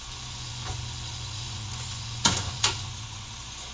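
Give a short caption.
Mack MR garbage truck's Caterpillar diesel idling, with sharp knocks as trash carts are banged against the McNeilus rear loader's hopper.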